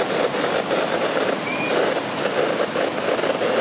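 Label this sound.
rushing water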